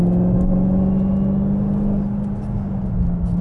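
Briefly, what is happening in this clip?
Dodge Challenger SRT Hellcat Redeye's supercharged 6.2-litre V8 running continuously under way on a wet track, its engine speed drifting gently up and down.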